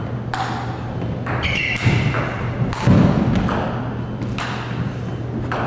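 Table tennis ball being struck hard back and forth with paddles from far behind the table and bouncing on the tabletop: sharp pops about once a second, each ringing on in the large hall, over a steady low hum.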